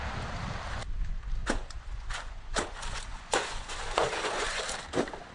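Wind buffeting the microphone, cut off about half a second in by a run of sharp cracks and knocks, around eight of them over four seconds.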